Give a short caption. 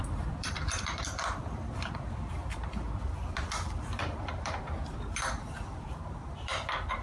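Irregular sharp metallic clicks and light taps in short clusters, from hand tools being worked on a Hyundai 1.5 16-valve engine's intake manifold and throttle body, over a low steady hum.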